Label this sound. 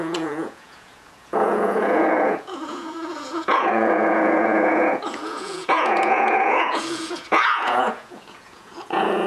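dog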